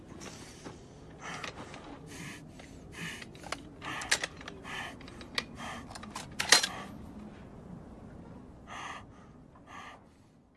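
Scattered sharp mechanical clicks and short rustling noises over a low rumble. The loudest clicks come about four and about seven seconds in, and the sounds thin out near the end.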